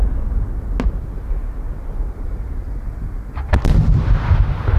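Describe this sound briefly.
Aerial firework shells bursting.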